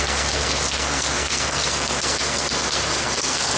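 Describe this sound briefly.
Steady rain falling on a surface, an even hiss with many small drop ticks.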